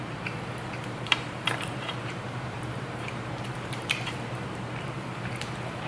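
Close-miked chewing of crispy fried chicken and the crackle of its crust being torn apart by hand: scattered wet clicks and crunches over a steady low hum.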